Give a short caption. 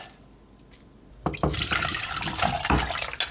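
Kitchen prep sounds in sequence. Kitchen scissors snip through shredded dried pollock in a run of short clicks, and a tap runs in several stretches.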